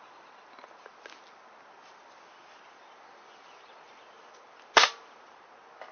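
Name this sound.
crack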